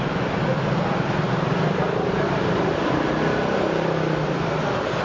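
Steady street traffic noise, with vehicle engines running close by.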